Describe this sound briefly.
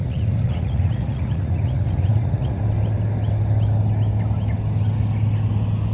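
Steady low hum with insects chirping in short, quickly repeated pulses high above it.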